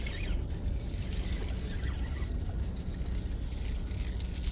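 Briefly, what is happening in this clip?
A baitcasting fishing reel being cranked to bring in a hooked mackerel, with light scattered clicks over a steady low rumble.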